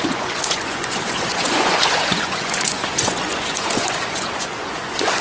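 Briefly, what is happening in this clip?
Small waves washing and lapping on a rocky shore, swelling and falling.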